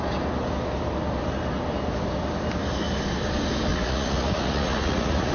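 Diesel locomotive running close by with a freight train, a steady loud engine drone.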